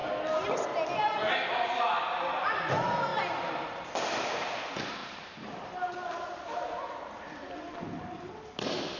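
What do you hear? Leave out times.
Indistinct voices echoing in a large indoor sports hall, broken by repeated sharp thuds of cricket balls being bowled, pitching and struck by the bat in the practice nets.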